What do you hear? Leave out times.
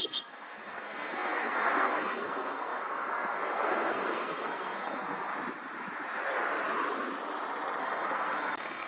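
Road traffic going by one vehicle after another: engine and tyre noise rising and fading as each passes, several times.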